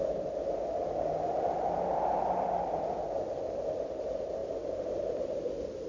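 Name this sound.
wind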